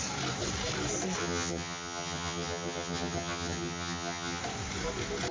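Indistinct voices in the background with no clear words, over a steady low level of room noise.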